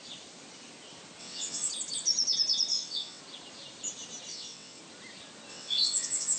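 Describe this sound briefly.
Garden songbirds singing.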